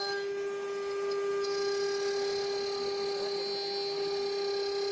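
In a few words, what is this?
CNC router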